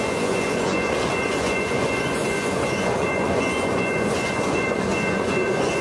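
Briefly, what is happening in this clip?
Rail train of flatcars with rail racks rolling past on the track: a steady wheel-on-rail rumble with faint clicking, and a steady high-pitched squeal of several tones held over it.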